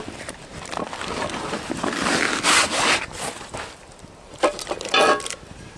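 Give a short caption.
Gear being handled.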